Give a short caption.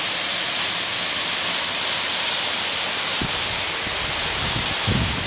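Heavy tropical rain falling in a steady hiss, with gusts of wind rumbling on the microphone now and then.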